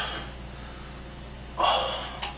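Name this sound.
breathing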